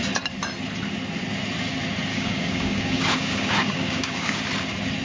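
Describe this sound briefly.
Claw hammer driving nails into wooden formwork boards.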